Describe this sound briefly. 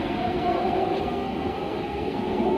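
Taipei Metro C371 electric train departing.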